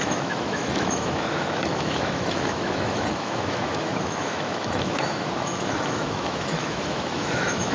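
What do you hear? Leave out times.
Steady wind and rolling noise from a bicycle ride, with a few sharp clicks.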